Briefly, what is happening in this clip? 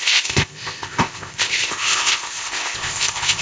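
Fine steel wool wet with boiled linseed oil rubbing over the wooden top handguard of a rifle: a continuous scratchy scrubbing with many small scrapes and clicks, over a low steady hum.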